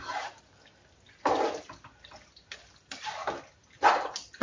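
A spoon stirring a chunky, wet mix of diced tomatoes with juice, black beans and corn in a soup pot: faint wet squelching strokes, about five of them.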